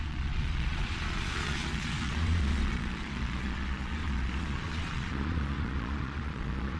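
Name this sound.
traffic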